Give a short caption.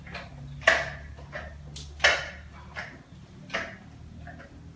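A string mop and a small child's bare feet on a glazed tile floor.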